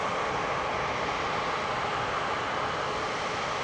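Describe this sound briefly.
Airbus A350-900's Rolls-Royce Trent XWB turbofan engines running steadily as the jet taxis onto the runway. The jet noise is even.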